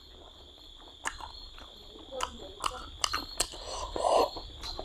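Close-up chewing of fried fish: irregular crunches and wet mouth clicks, sparse at first and coming thicker from about two seconds in.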